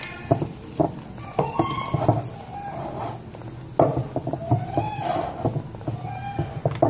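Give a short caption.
A hand squeezing and mixing flour and warm water into dough in a glass bowl, with a few sharp knocks against the bowl.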